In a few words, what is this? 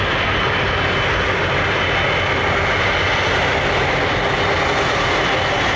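jet engine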